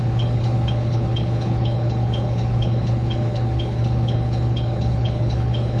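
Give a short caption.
KiHa 120 diesel railcar running along the line, heard from the cab: a steady low engine drone with a few constant tones over it and a fast, even ticking.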